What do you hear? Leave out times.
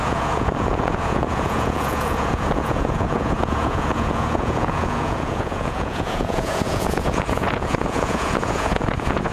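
Steady engine and road noise heard from inside a moving bus: a continuous low rumble with tyre and road hiss.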